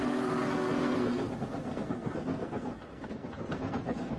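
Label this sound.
train whistle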